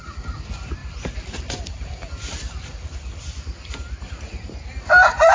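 A rooster crows loudly about four and a half seconds in, in two quick parts, over faint scattered chirps.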